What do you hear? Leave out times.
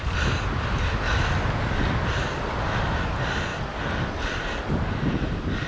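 Wind rumbling on the microphone over shallow sea water lapping.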